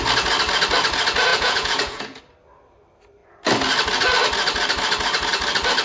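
Honda Vision scooter's electric starter cranking its fuel-injected single-cylinder engine in two tries, about two and three seconds long with a pause between, and the engine not catching: a no-start caused by fault code 12, an injector fault, with the fuel pump not running.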